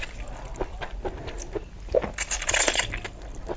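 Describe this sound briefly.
A person slurping long strands of thin noodles from a bowl of soup and chewing them.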